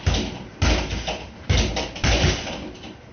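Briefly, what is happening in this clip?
Boxing gloves punching a sideways double-end (kangaroo) bag.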